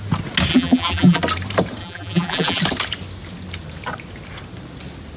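Gill net being hauled in over the side of a wooden boat and a fish worked free: quick splashes, drips and knocks in two bursts, one near the start and one around the middle.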